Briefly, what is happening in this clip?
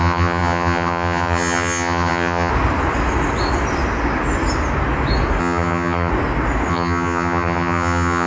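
Small birds chirping now and then, in short high notes, over a steady low rumble.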